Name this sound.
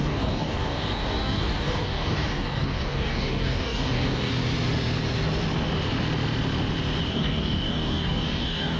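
motorcycle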